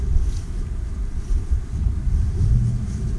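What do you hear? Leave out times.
1969 Chevrolet pickup's engine running, heard at the exhaust as a low rumble.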